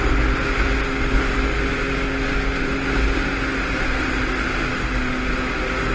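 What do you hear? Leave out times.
Yamaha snowmobile engine running at a steady cruise along a trail.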